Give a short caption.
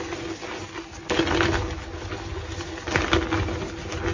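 Blocks of reformed gym chalk being crushed by hand: irregular dry crunches and crumbling as the pressed chalk cracks and breaks apart into loose powder.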